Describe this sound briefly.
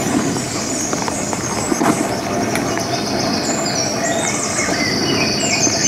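A cat meowing.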